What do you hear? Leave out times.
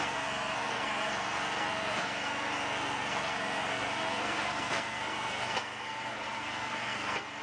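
A tractor-mounted firewood processor's engine and big circular saw running loud and steady as it cuts logs.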